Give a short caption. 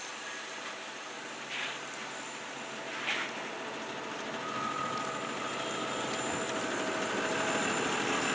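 City transit bus passing on a wet street, its engine running and its tyres hissing on the wet road.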